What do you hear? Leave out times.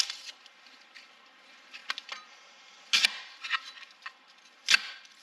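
Kitchen knife chopping vegetables.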